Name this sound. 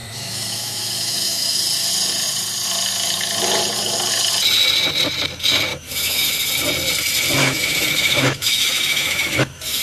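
wood lathe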